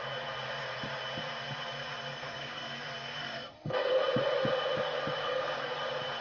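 Electric drill running steadily, spinning an engine valve against its seat to lap it, with a wavering hum and soft knocks about three a second at times. The sound drops out briefly just before the middle, then comes back.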